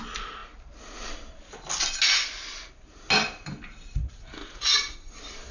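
Ceramic subway tiles and tiling tools being handled as tiles are set on a wall: several separate hard clinks and short scrapes of tile against tile and trowel.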